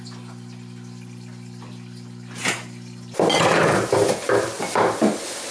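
A steady low hum for the first three seconds or so. About three and a half seconds in, loud crinkling and rustling starts as plastic shopping bags are handled, broken by quick clattering knocks.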